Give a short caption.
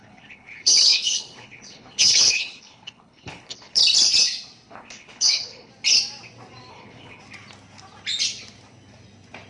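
Young Javan myna calling over and over.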